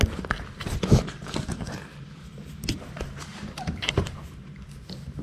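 Irregular knocks, taps and rubbing from Labrador puppies nosing, pawing and mouthing a GoPro camera on the floor, with a few louder knocks.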